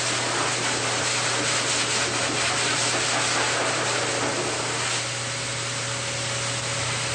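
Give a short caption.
Pet blow dryer forcing air through its hose and nozzle onto a wet dog's coat: a steady loud rush of air over a steady motor hum, the rush rising and falling a little as it plays over the fur.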